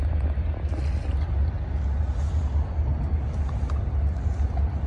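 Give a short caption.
Wind buffeting the microphone, a steady low rumble that flutters in level, over a constant outdoor hiss.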